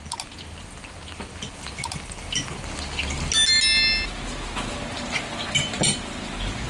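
Forks clinking against plates as people eat: a few separate sharp clinks, the loudest about three seconds in with a short bright ring.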